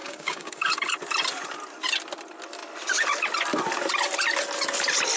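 Rustling and small squeaks of someone rummaging about, with one dull thump about three and a half seconds in.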